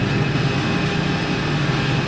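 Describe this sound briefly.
Toyota Mirai fuel-cell car's electric drive and tyres running on the rollers of a chassis test stand.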